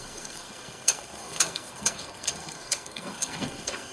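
Light, irregular clicks and small taps, roughly two a second, from kitchen work around the stove.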